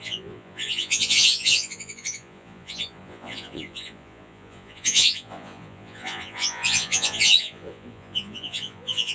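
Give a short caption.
African lovebirds chirping and squawking: shrill, high calls in bursts.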